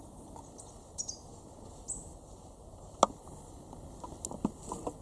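A few faint, very high, thin calls from small birds, tits, heard once or twice in the first half. About two and a half seconds in there is a sharp click, and a quick run of smaller clicks follows near the end.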